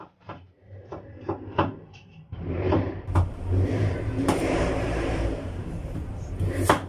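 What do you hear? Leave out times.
Chef's knife slicing a red onion on a plastic cutting board.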